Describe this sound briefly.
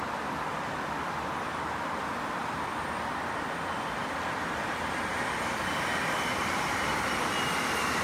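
Steady road traffic noise from a busy multi-lane highway.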